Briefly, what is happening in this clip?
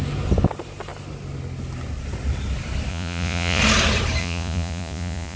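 Car running on the road, heard from inside the cabin: a steady low engine and road rumble.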